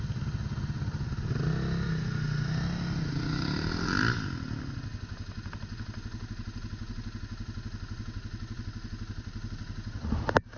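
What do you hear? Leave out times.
Suzuki ATV engine running on a dirt trail, with clatter and knocks from the machine over bumps.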